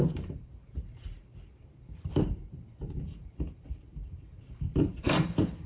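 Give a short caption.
Hands handling small VEX robot parts, a plastic 36-tooth gear on a metal shaft, while a rubber band is threaded through the gear: scattered light clicks and knocks.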